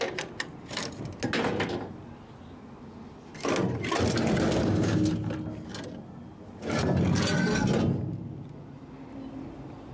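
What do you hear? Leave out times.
Metal parts and sheet-metal cover panels of a scrapped industrial drive cabinet being handled and pulled off: sharp clanks and rattles.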